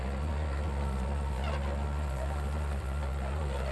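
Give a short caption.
A motor vehicle's engine running with a steady low hum.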